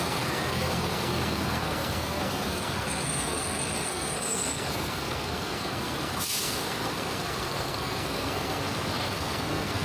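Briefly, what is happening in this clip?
Diesel city buses running at close range.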